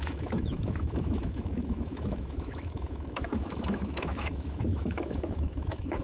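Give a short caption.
Small boat working slowly along a crab trotline, the line running up over a side-mounted roller: water splashing and lapping at the hull.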